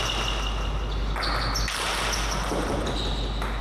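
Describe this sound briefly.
Table tennis ball clicking off the bats and the table during rallies, in bursts of quick sharp clicks, over a steady low hum in the hall.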